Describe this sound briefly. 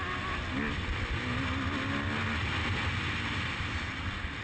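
Onboard sound of a motocross bike's engine revving up and down through the gears as it is ridden around a dirt track, with heavy wind noise on the microphone.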